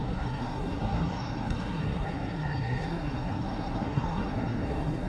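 Jet airliner turbine running steadily on the apron: a low rumble with a thin, steady high whine over it.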